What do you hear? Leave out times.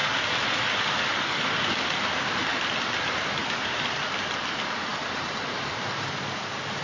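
OO-scale model trains running on the layout track.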